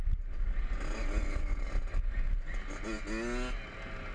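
Kawasaki KX 65's 65 cc two-stroke single running as the bike rides along a dirt track, heard from a camera mounted on the bike, with heavy wind buffeting on the microphone. About three seconds in there is a brief rise in pitch like a short rev.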